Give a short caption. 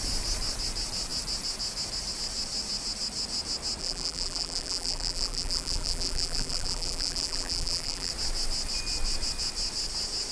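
A steady, fast-pulsing chorus of crickets chirping.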